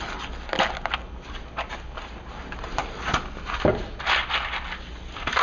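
A small plastic case of blue butt connectors being opened and handled, with scattered light clicks and rattles of plastic and loose connectors. A sharper click comes near the end.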